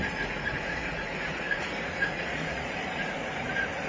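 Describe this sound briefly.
Rebar threading machine cutting thread onto a TMT bar with its chaser die head.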